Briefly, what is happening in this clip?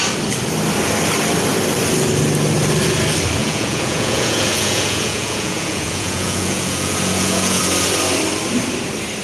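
Hands swishing leafy greens in a steel basin of water: water sloshing and dripping, with wet leaves rustling.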